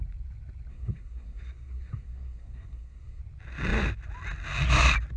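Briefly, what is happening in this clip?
Water slapping and splashing against the hull of an RS Feva sailing dinghy in about six short bursts, over a steady low rumble.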